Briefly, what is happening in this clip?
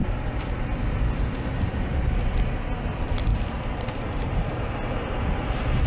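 Steady low engine rumble with a few faint clicks and knocks over it.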